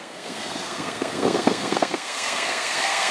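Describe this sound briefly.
Tobu 500 series Revaty electric train passing the trackside.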